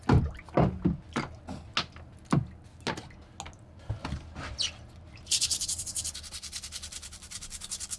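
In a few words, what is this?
toothbrush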